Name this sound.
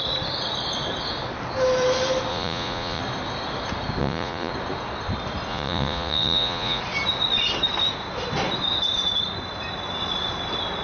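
passenger train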